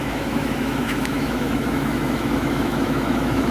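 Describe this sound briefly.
MAN TGM 18.290 recycling truck's diesel engine idling steadily.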